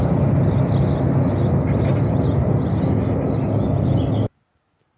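Outdoor roadside ambience: birds chirping over a steady low rumble, which cuts off abruptly about four and a half seconds in.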